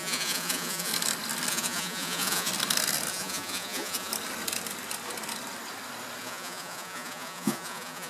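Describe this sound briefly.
Model train of three VR diesel locomotives hauling a long rake of grain wagons, running along track laid on wooden benchwork.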